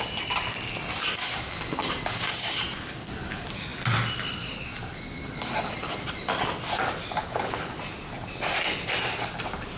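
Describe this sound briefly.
Cardboard packaging and tissue paper being handled: short bursts of rustling and scraping as the box is turned and its flap opened.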